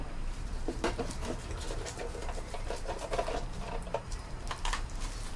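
Plastic clicks, knocks and rattles of a hand-operated vegetable dicer being worked on an onion, then its catch container unclipped and lifted off, with sharp clicks at the start, about 1 seconds in and near the end.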